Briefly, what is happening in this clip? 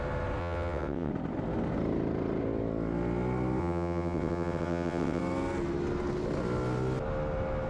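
Motor scooter engine heard from the rider's own seat, running under load.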